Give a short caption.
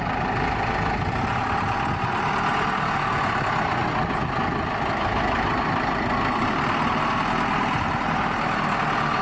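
The Case 580 Super L backhoe's Cummins 3.9-litre four-cylinder turbo diesel runs steadily while the machine drives along.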